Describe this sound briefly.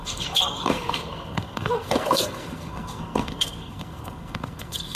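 Tennis rally: irregular sharp pops of racket strikes and ball bounces, with players' footsteps on the court.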